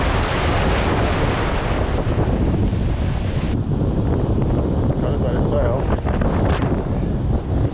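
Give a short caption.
Wind buffeting the microphone over breaking surf and rushing whitewater, a loud steady rumble.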